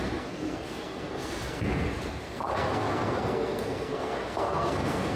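Ten-pin bowling: balls dropping and rolling down the lanes and crashing into pins. There are several heavy impacts, with clattering pin crashes that ring on in the big hall, the loudest about one and a half and two seconds in.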